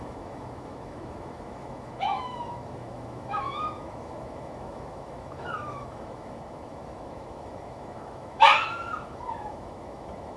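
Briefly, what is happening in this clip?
A dog barking and yelping on and off.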